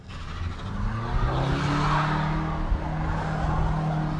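Car engine revving up and held at high revs while a rear tire spins and squeals in a burnout. Only one tire is lit up: a 'one tire fire'.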